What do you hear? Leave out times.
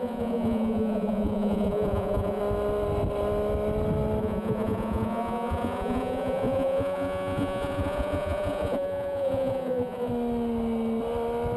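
Sport motorcycle engine at high revs, its pitch rising and falling through the corners, with several abrupt jumps in pitch at gear changes. Heavy wind rush on the onboard microphone runs underneath.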